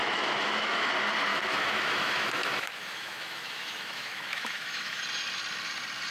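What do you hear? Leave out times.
A large modern tractor towing a loaded dump trailer drives past, its engine and running gear loud.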